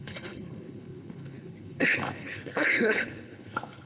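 A short click with a faint high ring near the start, then a person coughing twice, about two and three seconds in, the second cough longer.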